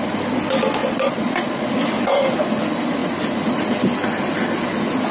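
A plastic spoon stirring mung beans in thickening brown-sugar syrup in a non-stick pan, with a few light scrapes and knocks against the pan, the loudest a little after two seconds in.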